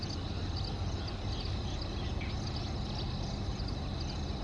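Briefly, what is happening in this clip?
Birds chirping and calling and an insect's steady high drone, over a low steady rumble from an approaching EMD WDP-4D diesel locomotive.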